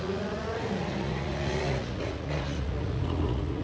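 BMW S85 5.0-litre naturally aspirated V10 engine accelerating at low speed. The engine note rises for about the first second, then drops back and settles to a lower, steady running note as the car rolls past.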